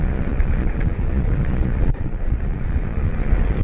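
Steady wind rush and buffeting on the camera microphone of an electric bike travelling at speed along a road.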